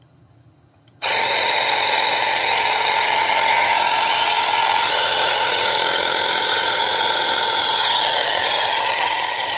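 Handheld cordless electric tire inflator's compressor starting about a second in and running steadily for about ten seconds, pumping a 10-inch scooter tire up toward 35 psi, then cutting off suddenly near the end.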